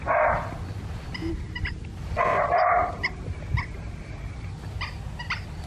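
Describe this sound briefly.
Dalmatian puppy barking in four short bouts of one or two barks each.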